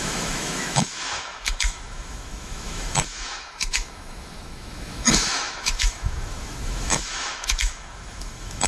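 Kel-Tec P17 .22 LR pistol firing five CCI Quiet low-powered rounds, one sharp shot about every two seconds. Between shots there is a quick double click as the slide is racked by hand.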